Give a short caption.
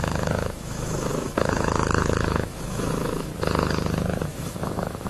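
Domestic cat purring steadily and quietly, the purr swelling and easing with each breath in and out.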